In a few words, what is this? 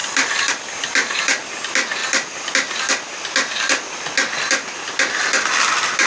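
DVD drive mechanism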